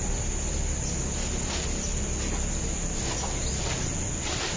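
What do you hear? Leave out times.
Steady high-pitched chirring of insects.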